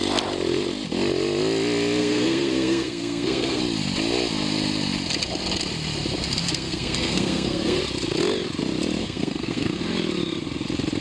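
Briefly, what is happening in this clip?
TM 300 enduro motorcycle engine being ridden hard over a dirt enduro track.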